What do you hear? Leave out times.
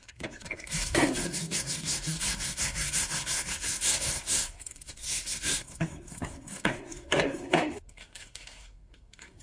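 A rusty bicycle chain being scrubbed by hand with a cloth: scraping and rubbing strokes along the chain, with rapid clicking and rattling of the links.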